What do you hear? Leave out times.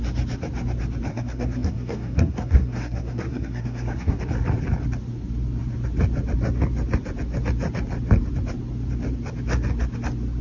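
A drawing tool scratching and rubbing over cloth in quick, short strokes. The sound is faint, with a low steady hum underneath.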